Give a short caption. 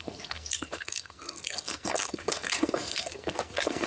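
Close-miked mouth sounds of a person eating rice and curry.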